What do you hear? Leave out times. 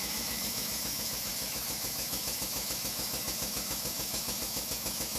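A 48-inch vertical band saw running steadily while a log is fed through its blade, with a fast, even pulsing from the machine. A single sharp knock stands out late on.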